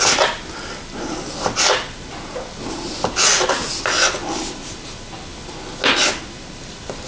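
A kitchen knife cutting boiled potato on a cutting board, about six irregular slicing strokes with quiet scraping in between.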